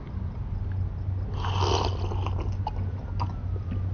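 A woman sipping a drink from a glass, with one brief slurping swallow about halfway through, a few faint clicks, and a low steady room hum.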